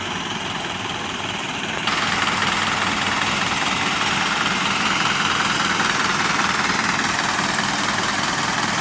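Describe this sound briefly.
Engine of an old Mitsubishi light dump truck idling steadily.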